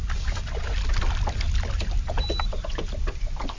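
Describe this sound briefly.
Small boat on rippled water: a steady low rumble of wind on the microphone, with many small slaps and clicks against the hull.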